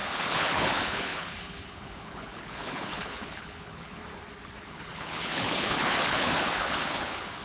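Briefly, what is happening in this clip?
Small waves breaking and washing up a sandy beach.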